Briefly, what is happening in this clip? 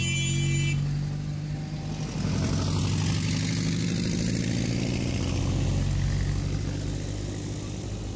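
A procession of dune buggies driving past one after another on a dirt road.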